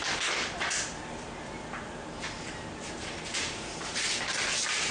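A few short scuffs and knocks, three close together in the first second and two more about four to five seconds in, over a faint steady hum.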